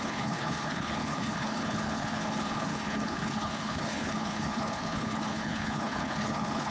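Fire truck engine running steadily, a constant hum with a faint steady whine above it.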